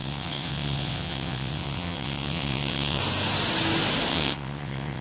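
Motor vehicle running: a steady, dense noise with a low hum underneath. The upper hiss drops away abruptly about four and a half seconds in.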